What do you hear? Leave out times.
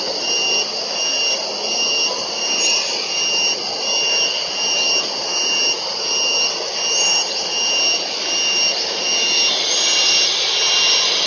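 Forest insect chorus.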